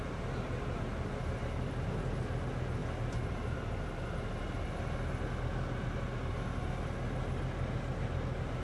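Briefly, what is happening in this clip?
Truck-mounted water-well drilling rig's engine running steadily, a constant low hum with no change in speed.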